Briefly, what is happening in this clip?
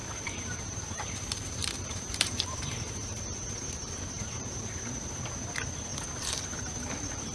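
Light clicks and knocks of metal trays and bowls being handled and set down on a bamboo floor, over a steady high-pitched whine.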